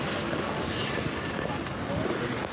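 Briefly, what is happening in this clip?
Urban street noise: road traffic running past with a low engine hum and people talking in the background.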